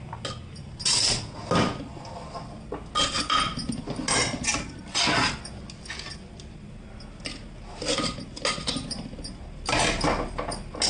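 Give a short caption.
Steel spoon clinking and scraping against an earthenware pot as rice and masala are spooned into it in layers: irregular, scattered clinks and scrapes with short pauses between them.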